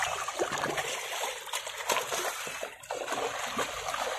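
Irregular water splashing and sloshing as a drag net is hauled by hand through shallow pond water by wading men, with fish splashing in the net.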